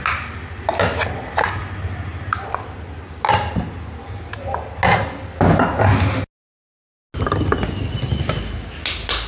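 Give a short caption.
A metal spoon scraping and clinking against a stainless-steel mixer-grinder jar as thick ground nut paste is scooped out, in scattered sharp clinks and scrapes. After a short gap, a quick run of light taps.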